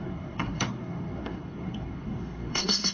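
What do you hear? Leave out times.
A couple of faint taps.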